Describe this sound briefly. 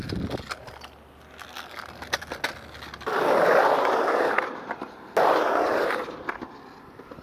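Hard wheels rolling across a concrete skatepark bowl.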